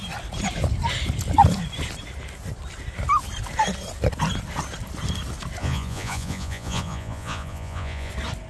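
Several short, squeaky animal calls over a steady low rumble.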